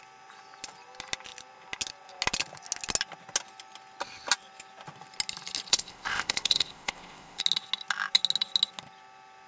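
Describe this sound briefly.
A serving spoon knocking and scraping against ceramic dinner plates as mashed potato and vegetables are served, in a string of sharp clinks and taps.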